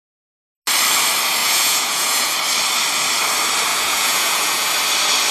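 Gas cutting torch hissing steadily on scrap iron, starting abruptly about half a second in.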